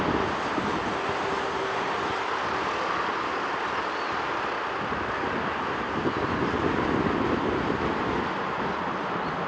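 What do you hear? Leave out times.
Boeing 787 airliner jet engines at takeoff thrust through the takeoff roll and climb-out.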